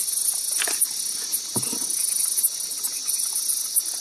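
Crickets and other night insects chirring steadily at a high pitch, with repeated short chirps. A few faint knocks sound within it.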